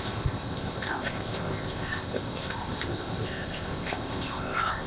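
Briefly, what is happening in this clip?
Steady, high-pitched chorus of insects in a forest, with a few scattered faint ticks.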